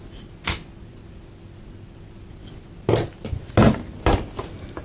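Short handling sounds: one sharp click about half a second in, then a cluster of brief rustling knocks near the middle to later part.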